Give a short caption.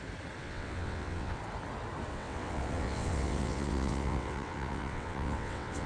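Road noise from a vehicle driving along a wet road.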